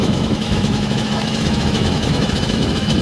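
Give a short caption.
Small one-person helicopter hovering just above the ground, its engine and rotor running at a steady drone with a strong low hum.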